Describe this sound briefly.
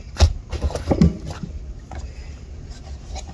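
Irregular knocks and clatter of things being handled on a wooden workbench.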